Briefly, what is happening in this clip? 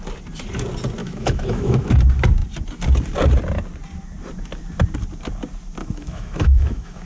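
Plastic dash trim, the instrument cluster and wiring connectors of a Mk3 Toyota Supra being handled: irregular clicks, knocks and rattles, several with dull thumps.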